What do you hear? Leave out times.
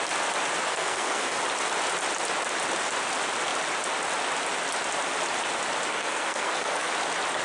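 Steady thunderstorm rain falling, with a constant hiss and many sharp ticks of single drops landing close by.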